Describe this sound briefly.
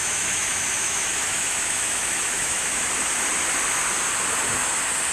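Steady rushing of river water pouring over low step weirs, a small cascade.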